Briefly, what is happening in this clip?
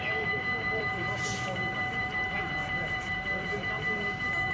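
Level crossing warning bell ringing without a break while the crossing stays closed, over a low murmur of distant voices.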